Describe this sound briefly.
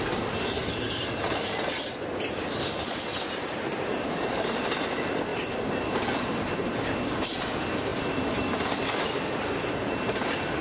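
Double-stack intermodal well cars rolling past close by: a loud, steady rumble of steel wheels on rail with occasional knocks and clanks from the cars, and a thin high wheel squeal running through much of it.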